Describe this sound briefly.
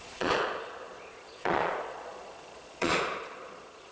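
Sledgehammer striking a steel felling wedge in the back cut of a leaning rotten tree, driving it in to push the tree over.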